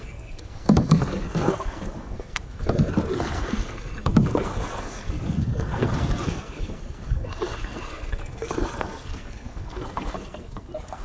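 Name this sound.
kayak paddle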